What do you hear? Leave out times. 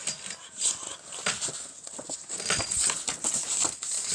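Paper rustling and a scatter of irregular clicks and knocks as a paperback picture book is handled and its pages flipped.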